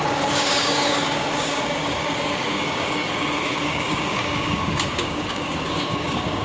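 Metro train running along an underground station platform: a steady rumble and hum, with a high whine falling in pitch about half a second in.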